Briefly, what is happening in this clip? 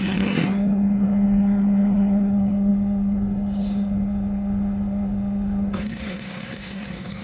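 Wire-feed (MIG) welding on a steel frame.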